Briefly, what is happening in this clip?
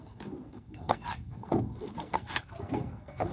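Irregular knocks, clatter and splashing aboard a small open fishing boat rocking in the swell, over a steady low rumble of wind and water.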